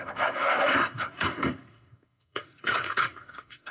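Rustling handling noise as wires are pushed down into a plastic case, then a cluster of sharp plastic clicks and taps as the black cover is set onto the case.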